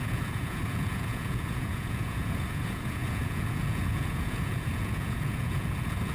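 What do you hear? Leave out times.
Honda Forza 125 scooter cruising at steady speed: its single-cylinder engine and road noise under a steady rumble of wind on the on-board camera's microphone.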